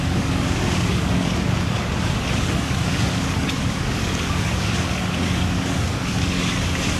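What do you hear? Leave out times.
Steady low drone of a tugboat's diesel engine under way, over wind on the microphone and the wash of choppy water.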